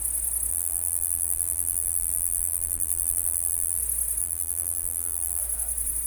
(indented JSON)
{
  "title": "Oigny, France - Locusts",
  "date": "2017-07-29 21:00:00",
  "description": "This evening we will sleep outside, in a hot pasture near an old church. Locusts and crickets are singing into the grass and the brambles.",
  "latitude": "47.57",
  "longitude": "4.71",
  "altitude": "378",
  "timezone": "Europe/Paris"
}